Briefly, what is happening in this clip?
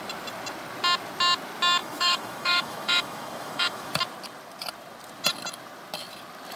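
Steady rush of a stream.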